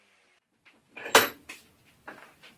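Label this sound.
rasp and sander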